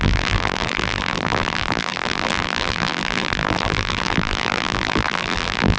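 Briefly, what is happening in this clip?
Rain pattering on an umbrella over a steady hiss of rain on broadleaf foliage, with frequent irregular sharp drop hits, a few heavier drops louder than the rest.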